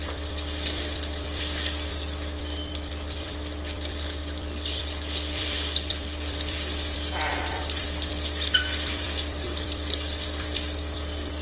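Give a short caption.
Outdoor webcam ambience: a steady low electrical hum with faint, scattered ticks and patters over it.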